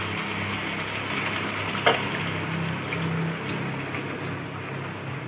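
Chicken curry in a kadai cooking faintly with a fine crackle and bubbling, a little water just added to it, while a wooden spatula stirs it; a light knock about one and a half seconds in.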